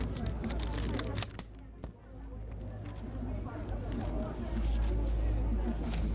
Namen holiday flower market - Packing with the newspaper
Packing with the newspaper in the market. 老闆使用報紙包裝盆栽
Tainan City, Taiwan, 3 May 2014